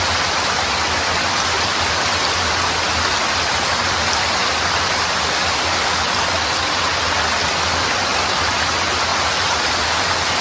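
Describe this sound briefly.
Shallow creek flowing over flat rock ledges and a small cascade, a steady, unbroken rippling of water.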